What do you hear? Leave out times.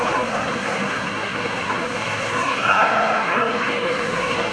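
C-5B Galaxy's four General Electric TF39 turbofans running steadily at taxi power: a constant jet noise with a held whining tone.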